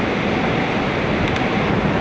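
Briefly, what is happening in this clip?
Steady rushing wind noise over the microphone of a camera carried on a moving bicycle, with road rumble underneath.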